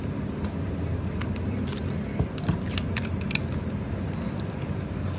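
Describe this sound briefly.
Rubber bands being stretched and snapped around an iPhone 11's glass back to clamp the newly fitted back glass, giving a scatter of sharp clicks and snaps. A steady low hum runs underneath.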